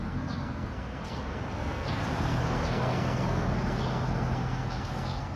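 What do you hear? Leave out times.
A motor vehicle passing.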